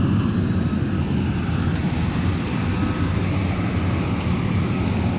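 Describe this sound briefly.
Log skidder's diesel engine working with its backup alarm beeping in short even pulses as it reverses while blading a muddy logging road.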